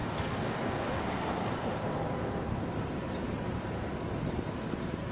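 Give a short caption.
Steady low rumble of BNSF diesel freight locomotives approaching under power, with wind buffeting the microphone.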